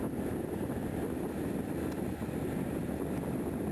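Steady low rumble of boat engines, mixed with wind noise.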